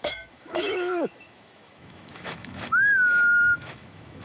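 A single whistled note that rises and then holds steady for under a second, about three seconds in; earlier a short vocal cry falls in pitch.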